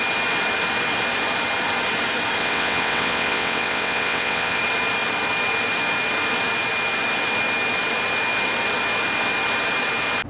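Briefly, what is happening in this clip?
Spray gun hissing steadily while spraying catalyzed conversion varnish, with a thin steady high whine over the air noise.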